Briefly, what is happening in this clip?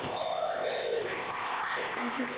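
A basketball bouncing on a hardwood gym court as it is dribbled during play, mixed with shouting voices from players and spectators, echoing in a large gymnasium.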